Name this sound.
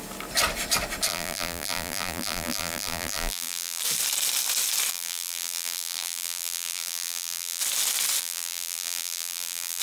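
frying food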